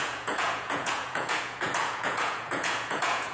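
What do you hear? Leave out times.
Table tennis rally: the celluloid-type ball clicking off the rubber-faced paddles and bouncing on the table in a quick, regular rhythm.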